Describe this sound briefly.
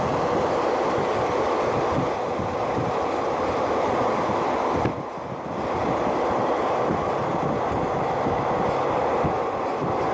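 Passenger train running along the line, heard from inside a carriage: a steady rumble and rattle of wheels on rails.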